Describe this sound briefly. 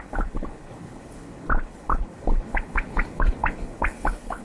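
Playing cards tapped and flicked close to a pair of microphones.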